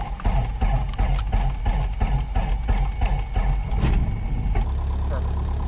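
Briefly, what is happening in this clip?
Piper Archer's four-cylinder aircraft engine starting.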